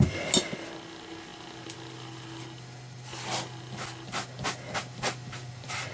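Light handling noises from a plastic pan pastel pan and sponge: a few sharp clicks and taps at the start, a brief soft rub of the sponge on sanded pastel paper in the middle, then a run of soft taps about three a second near the end.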